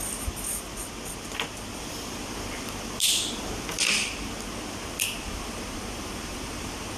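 A few sharp plastic clicks against quiet room tone, the clearest three between about three and five seconds in, from felt-tip markers and their caps being handled, capped and set down.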